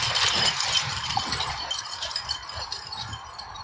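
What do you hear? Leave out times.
Feet crunching and rustling over snow and dry leaves, with scattered small clicks and rattles.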